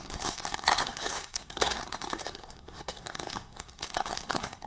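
Shiny foil wrapper of an Upper Deck Ice hockey card pack being torn open and crinkled by hand: a dense run of crackles and rips, the sharpest about one and two seconds in.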